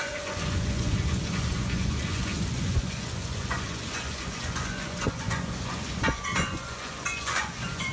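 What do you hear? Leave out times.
Heavy rain pouring steadily onto a yard and patio.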